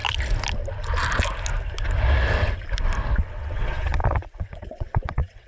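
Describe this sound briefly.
Pool water sloshing and bubbling around a handheld action camera as it is plunged and moved underwater, with a heavy low rumble.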